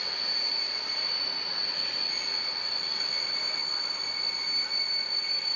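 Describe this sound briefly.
Passenger train running along the platform, the coaches' wheels and rails giving a loud rushing noise with brief squeals.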